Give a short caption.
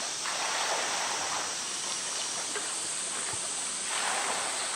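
Pool water splashing and sloshing as a polar bear thrashes and swims with a floating toy, in several short surges spread through, over a steady background hiss.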